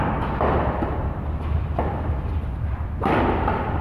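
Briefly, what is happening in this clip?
Badminton rally.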